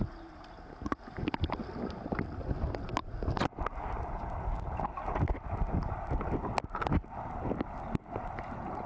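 Swimming strokes and kicks heard underwater in a pool: muffled churning and rushing of water, broken by frequent short clicks, pops and bubbly thumps.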